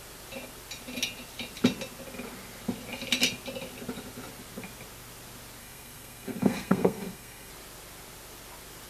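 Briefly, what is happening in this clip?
Cordless drill driving a screw into a wine bottle's cork: a short burst.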